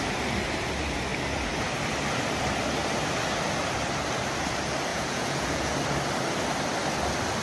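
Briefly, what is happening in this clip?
Steady rushing of stormwater runoff after a heavy downpour, gushing over the sand into the sea.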